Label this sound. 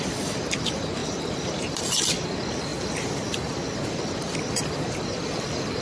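ambient noise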